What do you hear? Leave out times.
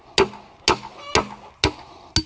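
Hammer striking a wooden stake.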